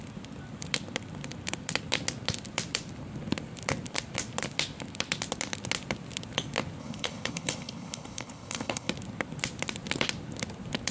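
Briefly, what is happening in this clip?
Open fire crackling, with many irregular sharp pops over a soft low rumble of flames.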